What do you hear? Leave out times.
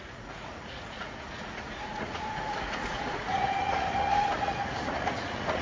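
Steam locomotive running past at close range.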